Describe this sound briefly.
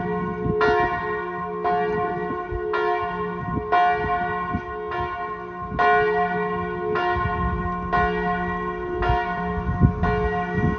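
Church bells tolling the death knell (glas): the large bell swinging in full peal while a smaller bell is struck in tolls, giving a steady run of evenly spaced strokes whose ringing tones carry over from one stroke to the next.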